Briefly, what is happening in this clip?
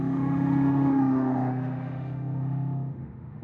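Drive-bys of a Subaru WRX STI with its mufflers chopped off and replaced by straight pipe.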